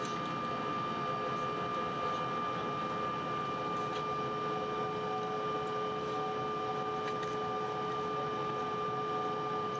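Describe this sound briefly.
Airbus A321 jet engines running at taxi power, heard inside the cabin over the wing.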